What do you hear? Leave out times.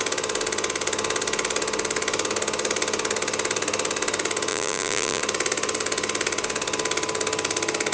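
Cine film projector running steadily: an even mechanical whirr with constant hum tones and hiss, the sound of the film being run off for transfer.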